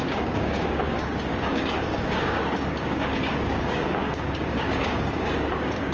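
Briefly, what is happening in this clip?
Single-PE paper cup forming machine running, a steady mechanical clatter with a regular clicking rhythm.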